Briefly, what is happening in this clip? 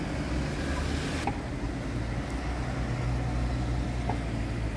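Road traffic running steadily beside a light rail line as a CAF Urbos tram pulls in and stops at the platform.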